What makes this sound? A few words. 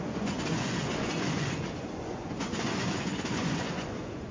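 freight train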